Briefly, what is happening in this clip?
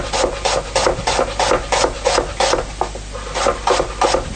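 Chef's knife slicing an onion into thin slivers on a wooden cutting board.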